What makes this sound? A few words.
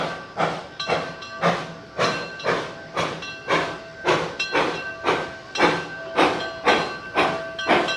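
steam locomotive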